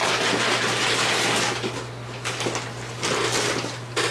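Plastic bag rustling and crinkling as it is handled, in several uneven bursts, the longest at the start.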